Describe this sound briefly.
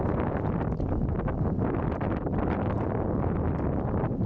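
Wind buffeting the microphone.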